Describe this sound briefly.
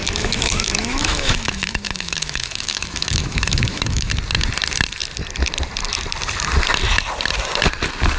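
Motorcycle engine running at speed in heavy rain.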